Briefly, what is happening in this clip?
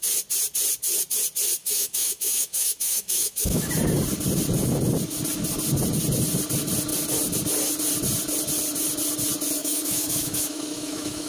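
Compressed-air paint spray gun hissing as it sprays paint, over a steady hum.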